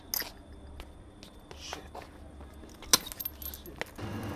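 Scattered light clicks and clinks, the sharpest and loudest about three seconds in, over a low background hum. Near the end a steadier, louder hum comes in.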